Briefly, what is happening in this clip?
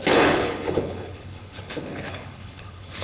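Thin plywood sheets being handled on a workbench, sliding and rubbing against each other and being set down with light knocks, in several separate scrapes.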